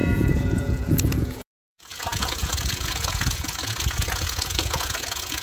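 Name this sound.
church bell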